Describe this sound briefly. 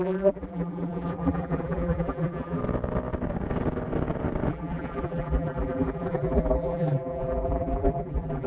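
Motorcycle engine running steadily at cruising speed, heard from on the bike, its pitch drifting only slightly.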